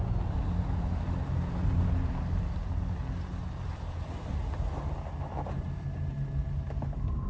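A car driving along a road: steady engine and tyre noise with a low rumble.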